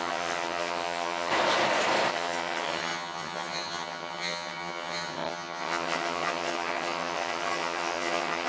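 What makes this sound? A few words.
mesh machine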